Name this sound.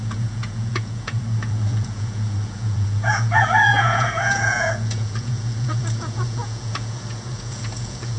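rooster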